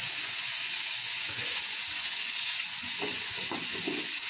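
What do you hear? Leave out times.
Diced chicken sizzling in a non-stick frying pan as lemon juice is drizzled in, with a wooden spatula stirring and scraping the pieces.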